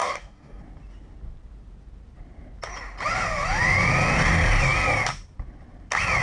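Power drill with a 10 mm bit drilling through a door, in two runs: the first about three seconds in, its motor whine rising in pitch as it speeds up, the second starting near the end.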